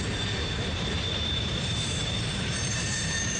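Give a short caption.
Mixed freight train rolling past, its cars making a steady rumble on the rails. Several shrill wheel squeals come and go on top of it.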